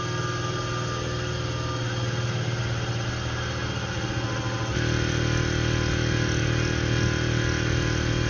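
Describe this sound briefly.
Air compressor running steadily as it pumps air into a bicycle tire, building pressure.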